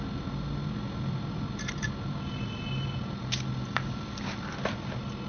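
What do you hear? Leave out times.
Scattered small metallic clicks and clinks from a gear puller being worked on the steel shaft of a BLDC fan motor's rotor to pull a ball bearing off.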